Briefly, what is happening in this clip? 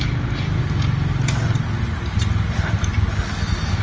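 Electric fan running with a steady low hum, under scattered light clicks of chopsticks and spoons against bowls.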